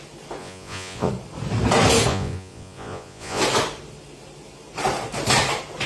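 Kitchen handling noises: irregular clattering and scraping, loudest about one and a half seconds in, with several more in quick succession near the end.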